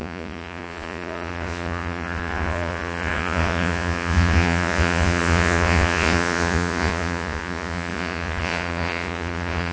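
A heavy vehicle passing on a city street: a low rumble swells from about two and a half seconds in, is loudest around the middle, then eases off over steady street noise.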